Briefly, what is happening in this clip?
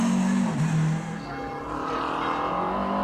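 Renault Clio RS Cup race car engine revving hard and dropping back over and over, as the car accelerates, shifts and lifts off through the slalom.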